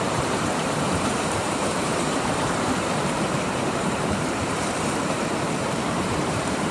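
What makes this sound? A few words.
river rapids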